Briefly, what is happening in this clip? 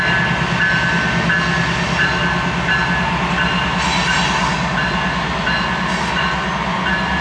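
Diesel-electric freight locomotives, GE ES44AHs with four-stroke GEVO engines, rolling past with a steady low engine drone.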